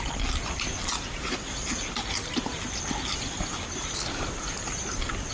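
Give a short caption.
A person chewing crisp cooked crickets.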